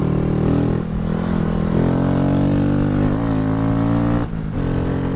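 Honda Grom's 125 cc single-cylinder four-stroke engine running under throttle on a dirt track. The revs climb steadily for a couple of seconds, then drop sharply about four and a half seconds in and carry on lower and steady.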